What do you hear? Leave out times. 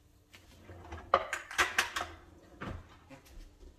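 Kitchen handling noises: a string of irregular knocks, scrapes and rustles, with a faint steady hum underneath.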